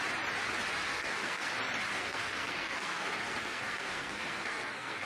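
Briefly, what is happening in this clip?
Large audience applauding.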